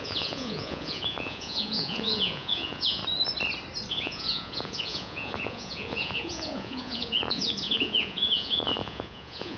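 A chorus of small birds chirping and twittering in quick, overlapping calls, thinning out about two-thirds of the way through. Footsteps crunch on a gravel dirt path underneath.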